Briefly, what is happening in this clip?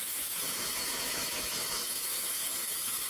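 Large vertical band saw ripping a thick koroi wood slab that is pushed through the blade by hand: a steady, loud, high hissing whine of the blade in the cut.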